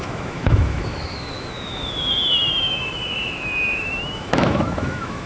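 Aerial fireworks shells bursting: two sharp booms about four seconds apart. Between them a high whistle glides down in pitch for about three seconds.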